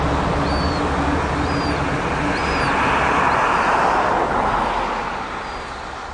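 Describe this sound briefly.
Road traffic noise swelling and fading as vehicles pass, over a steady low hum.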